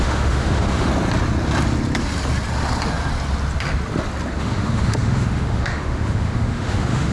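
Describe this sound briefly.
Wind buffeting the microphone in a steady low rumble, over choppy sea water lapping and splashing against a concrete seawall, with a few light clicks.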